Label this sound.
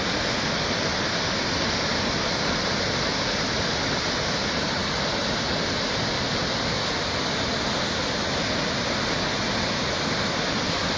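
floodwater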